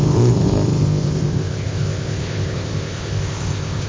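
A motor vehicle's engine running, fading over the first couple of seconds, with a low drone left after.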